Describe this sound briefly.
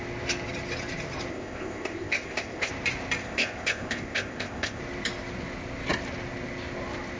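Metal cooking utensils clicking and tapping: a few scattered knocks.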